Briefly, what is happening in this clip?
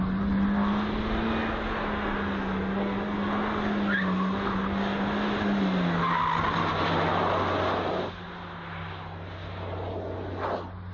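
A race car driven hard through a slalom course: the engine is held at high revs, drops in pitch and climbs again several times as it lifts, shifts and accelerates.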